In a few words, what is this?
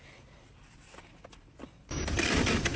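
car interior trim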